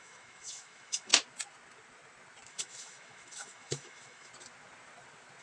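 Cardboard being handled and laid flat on a table: a scatter of short crinkles and taps, the sharpest about a second in and another about three and a half seconds in.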